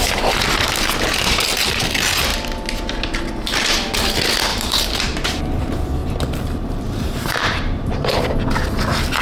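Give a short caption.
Rustling and crinkling as AirPods Max headphones and their soft Smart Case are unpacked and handled.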